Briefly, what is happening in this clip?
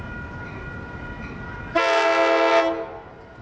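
Passenger locomotive's multi-chime air horn blowing for a grade crossing.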